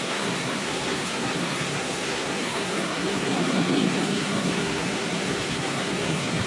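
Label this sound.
thunderstorm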